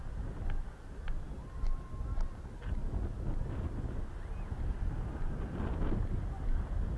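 Wind buffeting the camera microphone in a continuous low rumble, with a few light clicks and faint distant voices.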